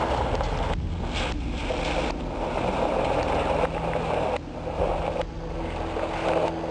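An SUV driving across a gravel lot, its engine and tyres rumbling under heavy wind noise on the microphone. The sound breaks off and resumes abruptly several times.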